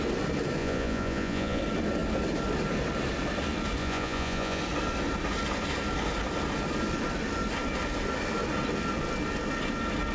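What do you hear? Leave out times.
Empty coal train's gondola cars rolling past at steady speed: a continuous rumble and rattle of wheels on rail, with a thin steady high-pitched whine running through it.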